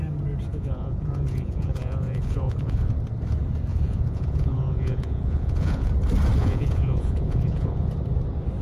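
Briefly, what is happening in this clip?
Inside a moving bus.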